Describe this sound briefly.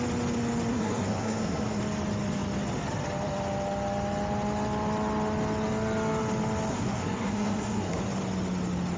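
Motorcycle engine under way, its revs rising and falling as the rider opens and closes the throttle.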